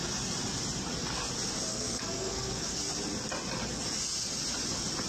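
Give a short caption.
Steady hissing of cubed meat searing in a stainless steel pan under a blowtorch flame, with a few light knocks of a spatula turning the meat.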